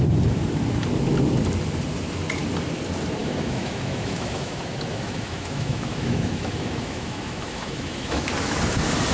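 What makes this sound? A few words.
thunderstorm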